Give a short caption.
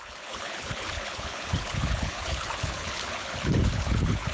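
Shallow spring-fed creek trickling over rocks, a steady hiss of running water.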